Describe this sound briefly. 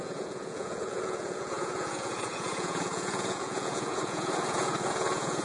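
Small 7 hp Predator single-cylinder four-stroke engines running steadily at riding speed on a minibike and stand-up scooter, under a constant rush of wind.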